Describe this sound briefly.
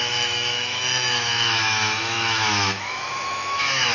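Dremel rotary tool with a small cut-off disc cutting a block of wood: a high motor whine that drops and wavers in pitch as the disc bites, over a hiss of cutting.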